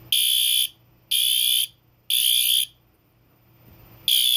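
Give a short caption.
Two System Sensor SpectrAlert Advance P2R fire alarm horns sounding the temporal code 3 evacuation signal, set on low. They give three high, kind-of-loud beeps.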